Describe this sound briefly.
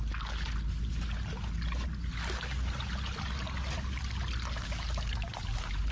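Muddy water sloshing and splashing in irregular bursts as hands and a woven bamboo basket scoop through a shallow puddle.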